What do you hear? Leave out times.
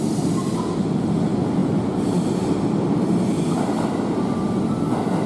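Electric passenger train pulling into a terminus platform, slowing as it comes in: a steady rumble of wheels on rail, with clicks over rail joints.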